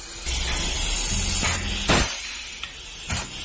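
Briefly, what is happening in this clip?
Pneumatic blind rivet gun working.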